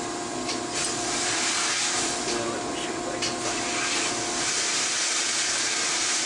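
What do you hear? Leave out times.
Steady hum of running shop machinery.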